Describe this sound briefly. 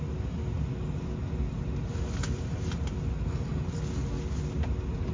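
Cabin noise of an Airbus A321-200 taxiing after landing: a steady low rumble from the jet engines at idle and the rolling gear, with a constant hum underneath.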